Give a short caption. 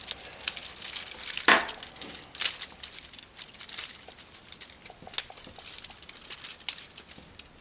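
3D-printed plastic Hoberman sphere links being handled and pressed together: faint rustling and scraping of plastic on plastic, broken by scattered small clicks, a few louder than the rest.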